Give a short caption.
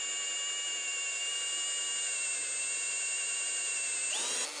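Handheld rotary power tool running steadily with a polishing/sanding pad on the steel blade of a mezzaluna chopper, a high steady whine.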